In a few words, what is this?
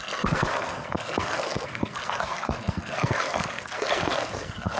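floodwater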